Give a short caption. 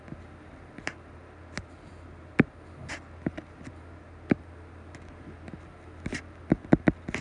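Stylus tip clicking and tapping on an iPad's glass screen during handwriting: sharp, irregular ticks, sometimes several in quick clusters, over a faint low hum.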